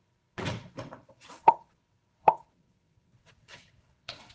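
Hands handling car trim parts, with rustling and two sharp, ringing clicks about a second apart in the middle.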